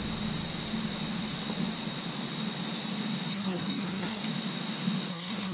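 Steady chorus of insects trilling continuously at two high pitches, with a low steady hum underneath.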